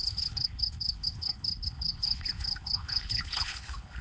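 An insect chirping in a rapid, even pulse of about five chirps a second, stopping about three and a half seconds in. Light rustling and splashing of a mesh fish trap being shaken out in shallow water.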